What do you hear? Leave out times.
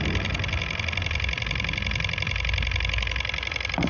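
Wiggers Stiwi 2 model Stirling engine running, its crank and linkage making a fast, even mechanical ticking.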